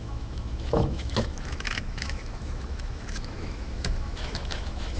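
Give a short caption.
Large scimitar knife cutting along a mutton snapper's rib cage to free the fillet, with scattered scraping and crackling clicks as the blade runs over the bones.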